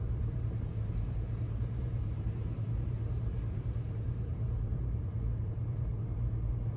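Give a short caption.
Semi truck's diesel engine and road noise heard from inside the cab: a steady low drone while driving on the icy highway.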